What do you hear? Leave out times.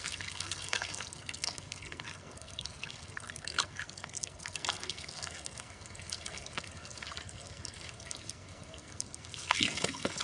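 Water poured over cut hilsa fish pieces in a clay bowl, trickling and splashing as they are rinsed by hand. It comes in two spells.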